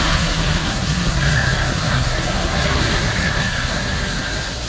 宋屋公園, Pingzhen Dist. - Next to the park
Next to the park, Cicada cry, birds sound, traffic sound, Selling vegetables and women
Pingzhen District, Taoyuan City, Taiwan, 28 July, 08:11